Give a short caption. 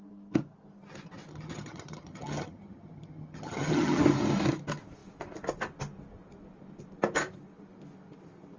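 Domestic sewing machine stitching a cloth strip onto fabric, running in a few short runs.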